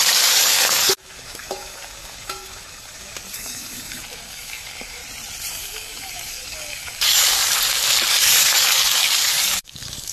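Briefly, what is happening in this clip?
Rohu fish pieces sizzling as they fry in hot oil in an iron kadai.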